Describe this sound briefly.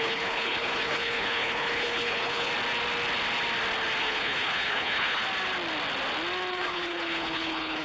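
Engine of a vehicle being driven hard around a race track, loud and continuous. Its pitch climbs under acceleration and drops sharply at each upshift.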